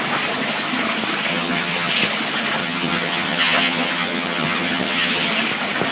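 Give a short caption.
Koi pond waterfall: water pouring steadily over a ledge and splashing into the pond.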